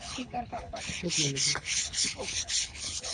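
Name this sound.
rubbing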